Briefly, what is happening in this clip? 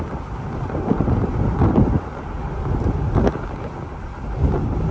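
Wind rushing and buffeting the microphone in an open-top convertible at highway speed, with road noise and rain underneath.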